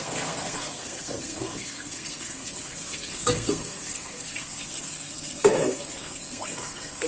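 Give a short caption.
Tap water running into a steel sink.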